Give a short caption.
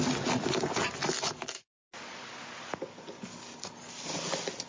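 Slime being pressed and kneaded by hand, crackling and popping in quick clicks. In the first part the slime is covered by a torn paper layer, which crinkles as it is pressed.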